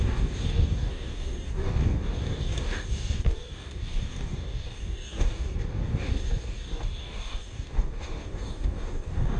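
Wind buffeting a helmet-mounted camera's microphone while a BMX bike rolls over a packed-dirt track, a rough low rumble with scattered clicks and rattles. The noise dips briefly about three and a half seconds in.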